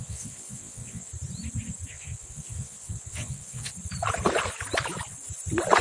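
Steady high-pitched insect buzzing in the background, with wind buffeting the microphone. Brief rustling swishes come about four seconds in and again near the end.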